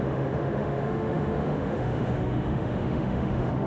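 Honda CG 125's single-cylinder four-stroke engine pulling hard in gear, its pitch slowly climbing, with wind rushing over the microphone.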